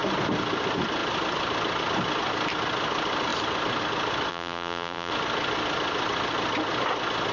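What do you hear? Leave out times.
An engine idling steadily, heard as an even, constant drone with hiss.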